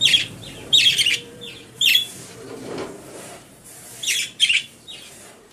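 Budgerigars chirping: short, sharp high-pitched chirps in small clusters, about six in all, with gaps between them.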